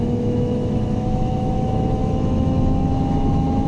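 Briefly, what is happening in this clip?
A 2014 MAN Lion's City CNG city bus running under way, heard on board.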